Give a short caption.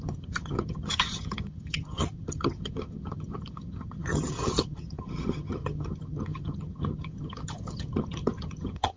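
Close-miked eating sounds: wet, crackly mouth sounds of eating a creamy clay paste off a spoon over a low steady hum.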